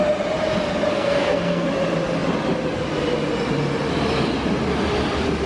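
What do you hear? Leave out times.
Munich U-Bahn train running along an underground station platform: a steady rumble of wheels on rails under a motor whine that falls steadily in pitch as the train slows to pull in.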